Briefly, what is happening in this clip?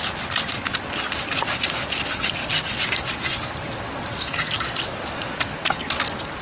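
Cleaver working raw pork ribs on a wooden stump chopping block.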